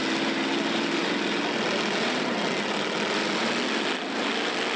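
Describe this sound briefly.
Several demolition derby cars' engines revving and running together, their pitches rising and falling against each other as the cars drive and push in the dirt arena.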